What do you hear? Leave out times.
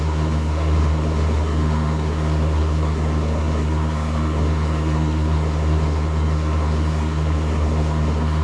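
Single-engine Cessna's piston engine and propeller running at a steady, even drone, heard from inside the cockpit.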